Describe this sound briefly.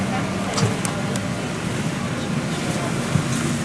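Cabin ambience of a Boeing 737-800 during boarding: a steady hum from the cabin air system under a murmur of passengers' voices, with a few sharp knocks and clicks.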